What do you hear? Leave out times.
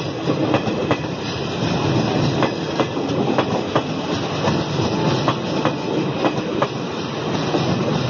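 Coaches of a diesel-hauled passenger train rolling past at speed, their wheels clattering steadily over the rail joints.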